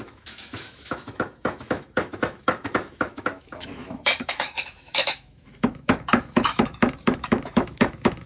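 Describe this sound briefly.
Stone pestle pounding sliced lemongrass and leaves in a stone mortar for kroeung paste.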